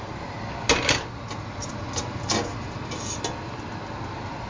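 Stainless steel colander and stockpot handled and set on the stovetop: a string of sharp metallic clinks and knocks between about a half and three seconds in, over a steady low hum.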